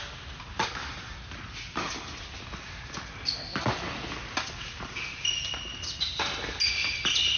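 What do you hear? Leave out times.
Tennis balls struck by rackets in a doubles rally on an indoor court: sharp pops with hall echo.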